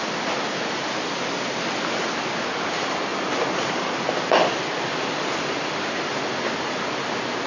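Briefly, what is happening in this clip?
A steady hiss throughout.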